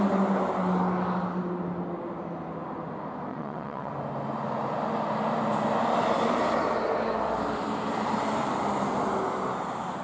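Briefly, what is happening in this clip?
A convoy of THW trucks and vans driving past one after another, their diesel engines and tyre noise swelling and fading several times as each vehicle passes.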